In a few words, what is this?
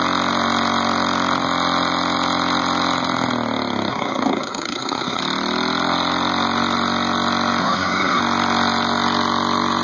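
mower engine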